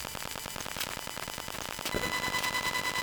Sound effects > Objects / House appliances
Electromagnetic Field Recording of WiFi Hotspot Alcatel HH71VM
Electromagnetic field recording of a WiFi Hotspot Alcatel HH71VM Electromagnetic Field Capture: Electrovision Telephone Pickup Coil AR71814 Audio Recorder: Zoom H1essential